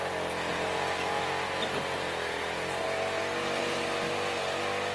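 A motor running steadily: a constant hum whose pitch wavers slowly up and down.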